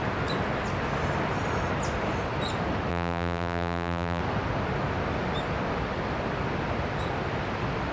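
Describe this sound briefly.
Senpiro Falls waterfall's steady rush, an even hiss of falling water, with a few faint bird chirps scattered through it.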